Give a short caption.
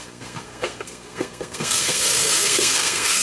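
Cardboard packaging handled with soft taps and clicks.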